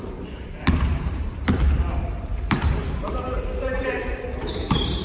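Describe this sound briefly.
A basketball bouncing on a hardwood gym floor.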